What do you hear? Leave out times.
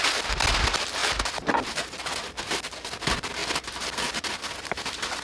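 Wooden rolling pin crushing oat cereal inside a sealed plastic zip-top bag, with irregular crunching and crackling of the cereal and the plastic and a few louder knocks.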